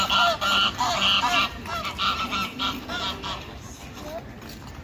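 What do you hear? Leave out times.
Geese honking.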